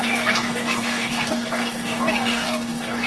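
Restaurant din: a busy jumble of short, high-pitched sounds over a steady low hum.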